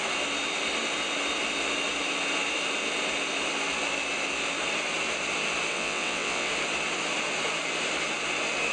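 Ninja countertop blender running steadily, blending a thick load of frozen fruit into a smoothie: a constant whir with a steady motor whine.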